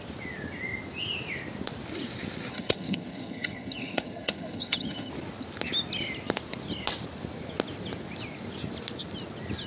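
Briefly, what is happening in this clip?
Barbecue fire burning, crackling with sharp, irregular pops. Birds chirp and sing throughout.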